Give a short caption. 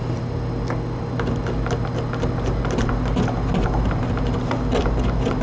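Small hand tools clicking, tapping and scraping on a Samsung Galaxy A10 smartphone being taken apart. The clicks are light and irregular, over a steady low hum.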